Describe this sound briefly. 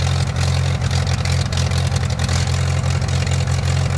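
1947 International Harvester McCormick Super W-6 tractor's gasoline four-cylinder engine running steadily while its hydraulic front-end loader is worked.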